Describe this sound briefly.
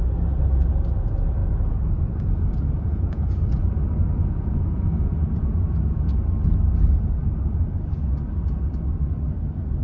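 Car driving slowly, heard from inside the cabin: a steady low rumble of road and engine noise.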